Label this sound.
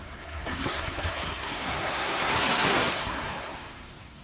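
ocean waves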